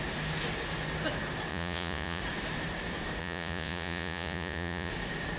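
Steady low hum and rumble with a faint constant high tone, and a few soft crinkles of plastic cling wrap being pulled off a car.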